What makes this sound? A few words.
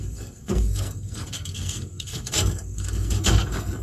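scraping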